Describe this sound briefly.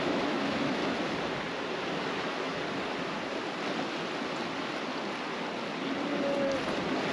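Ocean surf washing and breaking over coastal rocks, a steady rushing hiss of water.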